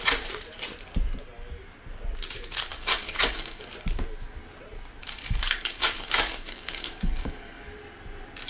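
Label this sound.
card pack wrapper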